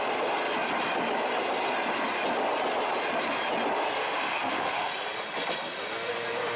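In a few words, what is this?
train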